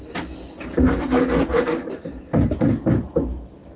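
Hard objects being handled: a brief scrape about a second in, then a quick run of three or four dull knocks.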